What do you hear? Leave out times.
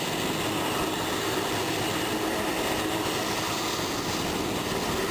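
Helicopter running on the ground with its rotors turning: a loud, steady engine and rotor noise with steady tones.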